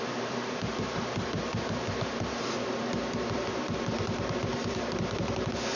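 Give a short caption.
Fingertips tapping on a tablet touchscreen: a quick, irregular run of soft taps over a faint steady hiss.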